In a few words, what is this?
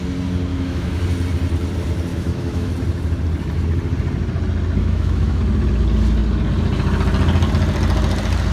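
vehicle engine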